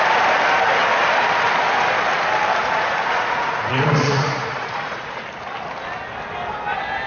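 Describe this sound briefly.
A tennis rally.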